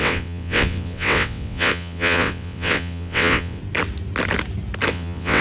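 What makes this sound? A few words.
drill team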